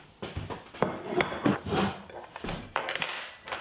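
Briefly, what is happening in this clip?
Kitchen clatter.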